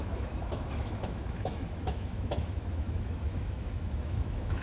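A train passing: a steady low rumble of rolling stock, with sharp wheel clacks about twice a second in the first couple of seconds.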